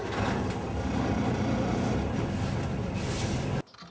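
A vehicle driving, heard from on board: steady, loud engine and road noise that cuts off suddenly near the end.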